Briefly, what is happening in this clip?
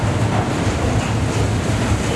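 A New York City Subway R42 train running close past a station platform with a steady rolling rumble.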